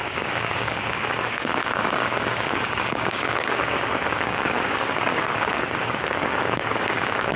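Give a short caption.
Heavy rain pouring onto a paved driveway.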